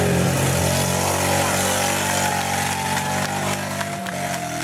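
Engine of an off-road 4x4 vehicle running hard at steady high revs, its pitch dropping a little about four seconds in.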